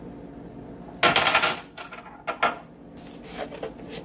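Measuring spoons clattering and clinking: a loud rattle about a second in, then two sharp clicks and a few lighter ticks.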